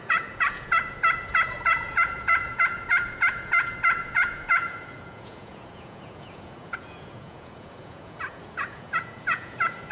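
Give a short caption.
Turkey call worked by a hunter, giving hen yelps.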